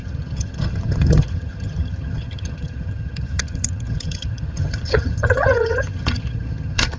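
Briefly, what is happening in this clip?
Scattered clicks and taps of hands handling a screwdriver and a 2.5-inch SSD against a laptop's plastic base.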